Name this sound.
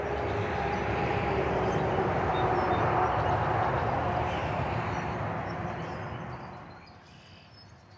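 vehicle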